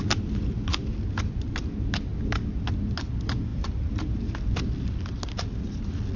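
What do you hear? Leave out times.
Wood campfire crackling: irregular sharp pops over a low steady rumble.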